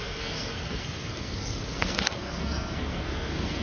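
Outdoor street ambience: a steady low rumble of distant road traffic, with a string of short, high, rising chirps and a couple of sharp clicks about halfway through.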